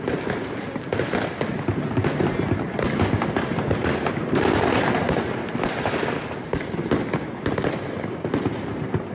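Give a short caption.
New Year's fireworks and firecrackers going off all around.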